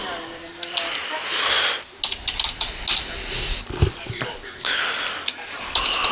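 Typing on a computer keyboard: a quick run of key clicks about two seconds in, with one much louder keystroke, then a dull thump a second later.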